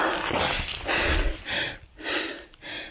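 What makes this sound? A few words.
footsteps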